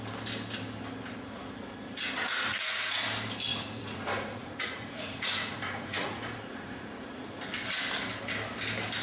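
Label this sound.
nuts and bolts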